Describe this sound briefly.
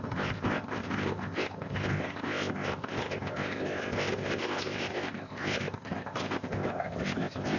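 Indian Railways passenger coach running along the track, heard from its open doorway: a steady rumble and rush of noise with irregular clacks of the wheels over rail joints.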